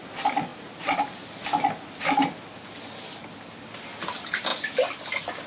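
Soft wet splashes and drips from a potter's hands dipping into a bucket of water beside the wheel: four short splashes about half a second apart, then a run of light clicks and taps about two-thirds of the way through.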